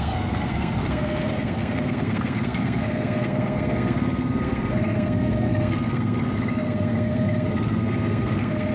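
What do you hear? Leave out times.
Passenger train carriages rolling past at speed over the rails, a loud steady rush of wheel and bogie noise. Over it.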